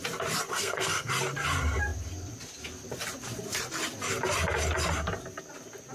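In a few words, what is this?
rooster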